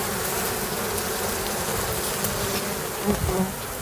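Honeybees buzzing steadily in an open nucleus hive, a soft continuous hum of many wings, with a couple of brief soft knocks about three seconds in.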